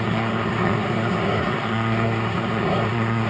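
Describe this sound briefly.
Aerochute powered parachute microlight's engine and propeller running steadily in cruise flight, an even drone that holds one pitch.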